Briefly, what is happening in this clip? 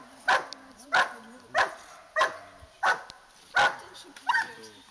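German shepherd dog barking at a helper in a blind, a hold-and-bark.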